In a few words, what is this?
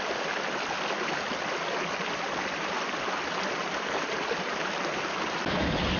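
stream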